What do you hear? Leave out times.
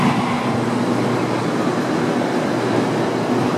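Sydney Trains Waratah electric multiple-unit train running past along the platform.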